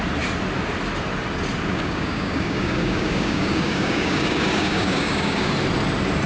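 Steady distant rumble that swells a little around the middle.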